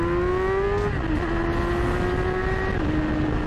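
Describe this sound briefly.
2020 Yamaha R6 inline-four with an Akrapovic full exhaust, idling with a few throttle blips.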